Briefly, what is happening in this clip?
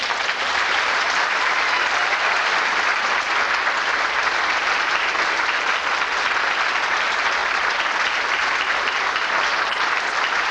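Audience applauding, a dense, steady clapping that keeps an even level throughout.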